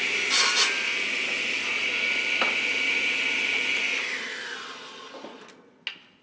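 Benchtop electric woodworking machine running at speed with a steady high whine and a couple of knocks. About four seconds in it is switched off and winds down, its pitch falling, and a sharp click follows near the end.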